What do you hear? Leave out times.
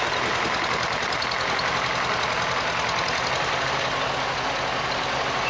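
Farmall Super C tractor's four-cylinder engine running steadily as the tractor drives back and forth working a patch of loose dirt.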